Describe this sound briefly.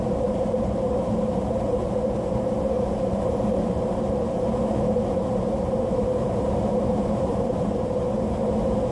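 Air rushing over the canopy inside the cockpit of a DG1000 two-seat glider in flight.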